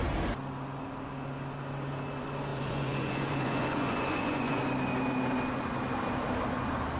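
Wind on the microphone for about a second, then a motor vehicle's engine running steadily: a low hum with a faint high whine. It gets louder toward the middle and eases off again.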